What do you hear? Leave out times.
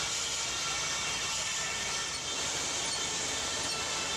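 Steam-driven machinery running: a steady hiss of escaping steam and running noise with a faint high whine and occasional light ticks.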